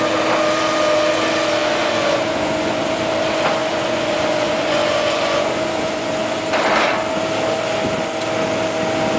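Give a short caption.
Casagrande rotary piling rigs running, their engines and hydraulics making a steady drone with a steady high whine.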